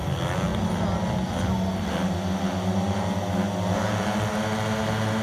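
Several speedway motorcycles, 500 cc single-cylinder methanol engines, revving together at the start line while the riders wait for the tapes. The pitch rises and falls in repeated blips over a held high rev.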